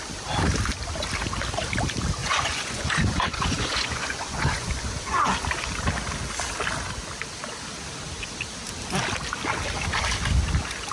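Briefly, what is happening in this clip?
Irregular splashing and sloshing of water, with uneven knocks and bursts of noise.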